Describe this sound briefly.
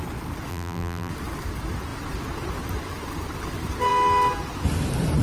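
Heavy rainstorm recorded on phones.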